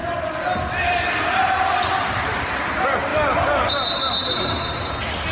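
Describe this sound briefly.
Basketball game sounds in an echoing gym: a ball bouncing on the hardwood floor, sneakers squeaking, and indistinct shouts and chatter from players and spectators.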